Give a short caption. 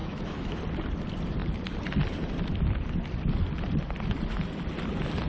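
Rain falling hard, a dense hiss full of small sharp drop ticks over a steady low rumble.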